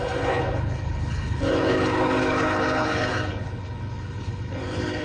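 Union Pacific diesel freight locomotive's multi-note air horn sounding in three blasts: a softer one at the start, a louder, longer one about one and a half seconds in, and another near the end, over the steady low noise of the passing train.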